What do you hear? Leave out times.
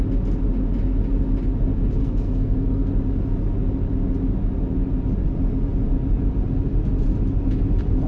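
Running noise inside a Class 175 diesel multiple unit at speed: a steady drone from its underfloor diesel engine mixed with wheel-on-rail rumble.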